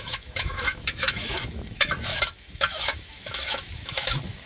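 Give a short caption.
Cooking at a wood-fired hearth: metal pot lids and a ladle clinking and scraping on the pots, over a scatter of short crackles.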